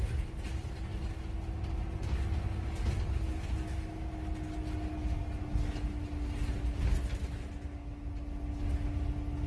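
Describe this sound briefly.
Inside a VDL Citea XLE-145 city bus on the move: its Iveco Cursor 9 diesel and ZF Ecolife automatic gearbox drone, with one steady tone that slowly sinks, rises and levels off with speed.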